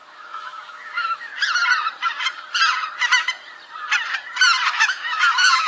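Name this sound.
geese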